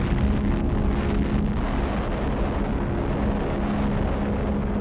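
Long rolling rumble of a huge explosion, heaviest in the first two seconds and slowly thinning, with a low steady tone held underneath.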